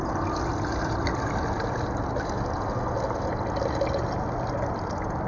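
Kerosene pouring from the spout of a plastic jerry can into a glass mason jar, a steady trickle filling the jar.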